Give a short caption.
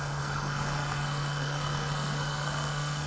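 Car engine and road noise.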